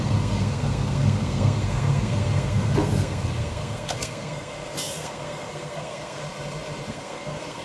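Industrial shirt-pressing machine with pneumatic actuators: a steady low hum stops about three and a half seconds in, a couple of clicks follow as the parts set, and a short sharp hiss of air comes about five seconds in.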